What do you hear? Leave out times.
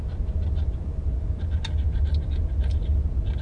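Hedgehog shuffling right against the microphone.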